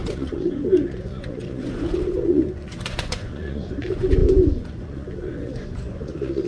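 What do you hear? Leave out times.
Pigeons cooing over and over, one throaty coo after another.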